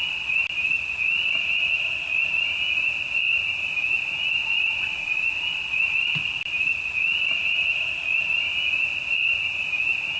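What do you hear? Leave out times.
A steady, high-pitched chorus of night creatures trilling without pause, the ambience of a night scene. It starts abruptly just after the opening.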